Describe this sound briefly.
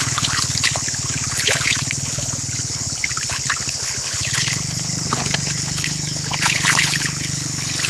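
Muddy water splashing and dribbling as a plastic basket is scooped through a shallow pool and lifted out, with irregular splashes and drips throughout. A steady high-pitched background hum runs underneath.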